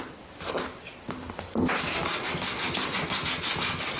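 Utility knife blade sawing through a styrofoam ball: a few separate scraping strokes, then from about two seconds in a steady back-and-forth run of about four strokes a second.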